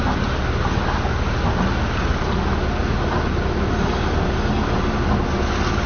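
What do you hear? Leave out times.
Sailboat's inboard engine idling, a steady low rumble under a rushing noise.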